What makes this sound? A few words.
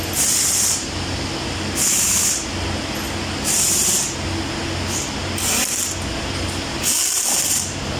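air blow gun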